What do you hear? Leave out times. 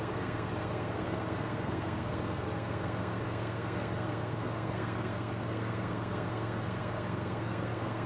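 Single-engine light aircraft's piston engine and propeller running steadily at climb power, heard from inside the cabin as a constant low drone.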